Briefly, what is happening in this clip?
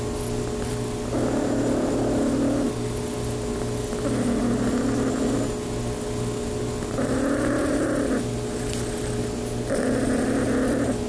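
Ragamuffin cat purring steadily while being petted.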